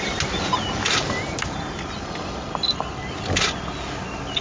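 A few sharp clicks and short rustling bursts, a couple of them a little longer than the rest, over faint chirping bird calls in a quiet outdoor background.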